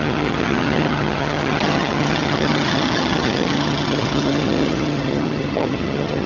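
Outdoor street background of road traffic, with a vehicle engine running steadily. A few short sharp knocks come through about one and a half seconds in and again near the end.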